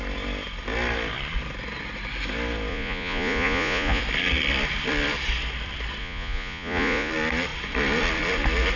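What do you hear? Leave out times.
Dirt bike engine heard from on board the bike, revving up and down over and over as the rider works the throttle and gears, with scattered sharp knocks and rattles over the rough trail.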